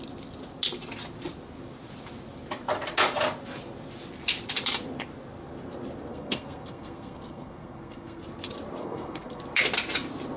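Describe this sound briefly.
Kitchen handling noises as food is prepared on a plastic-wrapped tray.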